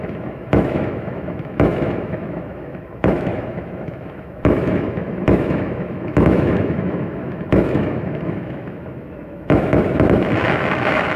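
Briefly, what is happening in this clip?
Fireworks bursting overhead.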